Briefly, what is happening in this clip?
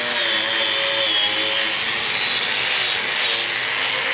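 Corded electric angle grinder with a wire brush wheel running continuously against rusted sheet steel, scouring off rust, its pitch wavering a little.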